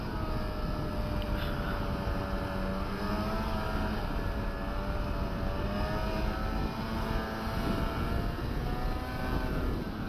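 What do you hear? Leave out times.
Snowmobile engine running under way.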